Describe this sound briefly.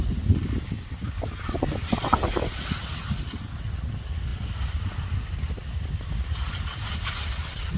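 Skis sliding and scraping over packed snow during a descent, with wind buffeting the microphone as a steady low rumble.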